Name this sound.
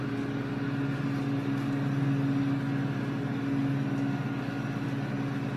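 heat gun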